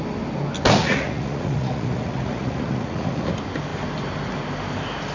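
Interior of a stopped LRT car: a steady low hum from the car, broken about half a second in by one sharp, loud noise as the doors begin to open.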